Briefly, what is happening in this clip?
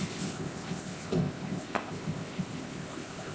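Chopped napa cabbage sizzling in a non-stick frying pan as it is stirred with a wooden spatula, over a steady low hum.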